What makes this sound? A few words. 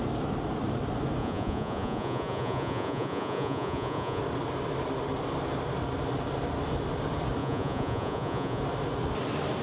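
jet aircraft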